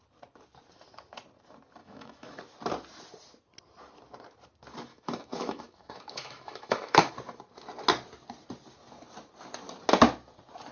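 Scissors cutting open a shipping package, with the packaging crinkling and tearing in irregular snips and rustles; a few sharp clicks stand out about seven, eight and ten seconds in.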